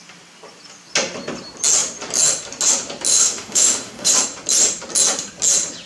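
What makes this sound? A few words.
ratchet wrench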